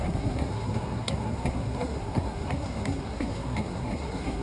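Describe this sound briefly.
Motor oil pouring in a steady stream from a bulk pail into a plastic funnel in an engine's oil fill.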